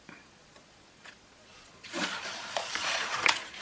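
Paper and card rustling and rubbing as hands handle a greeting card and envelope in a cardboard box. It starts about halfway through, after a few faint taps, and comes in irregular scrapes.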